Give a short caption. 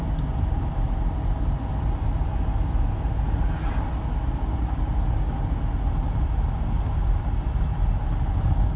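Truck engine and road noise heard inside the cab while driving: a steady low rumble.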